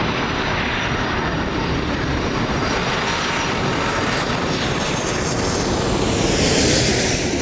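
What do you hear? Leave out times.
Jet airliners on final approach passing low overhead, with a loud, steady engine roar and high whining tones. The tone sweeps as each plane passes over.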